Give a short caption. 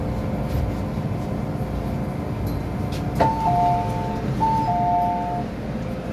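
Steady running noise inside an MTR M-Train car on the move.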